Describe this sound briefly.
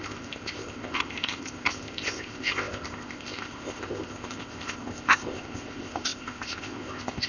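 Two dogs chewing steamed sweet potato taken from a hand: faint, irregular wet smacks and small clicks of mouthing and chewing.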